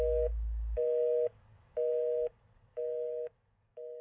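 Telephone busy signal: a two-tone beep repeating about once a second, half a second on and half a second off, four beeps. A low hum underneath stops about a second in.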